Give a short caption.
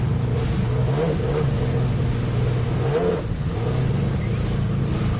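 Jet ski engine running under way.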